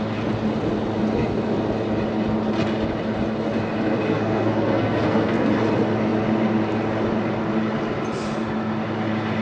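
Electric train of the Bernese Oberland Railway running along the track: a steady rumble with a low electrical hum, a few faint clicks, and a brief higher tone near the end.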